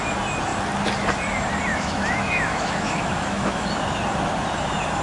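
Small birds chirping and singing repeatedly over a steady background rumble with a faint low hum.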